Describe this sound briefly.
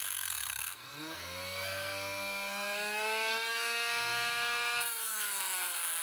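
Dremel rotary tool with a small cutting disc cutting a slot into a broken muffler screw stub. Its whine rises as it spins up, sinks as the disc bites, and gives way to a loud hissing grind.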